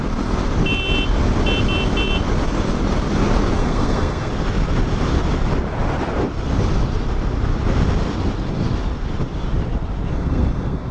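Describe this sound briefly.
KTM motorcycle riding at road speed.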